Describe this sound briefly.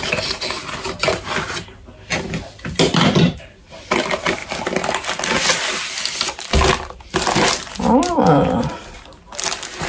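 A cardboard craft-kit box being opened and handled, and a plastic-wrapped rolled canvas pulled out of it: irregular rustling and handling noise in short bursts with brief pauses.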